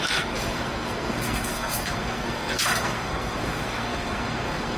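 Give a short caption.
Steady low hum inside a standing Amtrak Acela passenger car, with a few light clicks and knocks.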